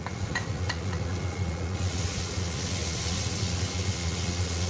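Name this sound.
frying garlic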